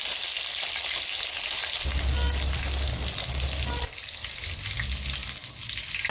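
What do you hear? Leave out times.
Chicken pieces deep-frying in hot oil in a metal karahi, a dense, steady sizzle, while tongs lift them out.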